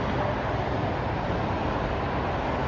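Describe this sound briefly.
Steady traffic noise from a rain-wet highway: tyres hissing on the wet road, mixed with rain, as one even hiss with no breaks.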